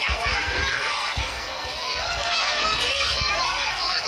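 Several children's voices shouting and chattering over one another at play, busiest near the end, with occasional dull low thumps underneath.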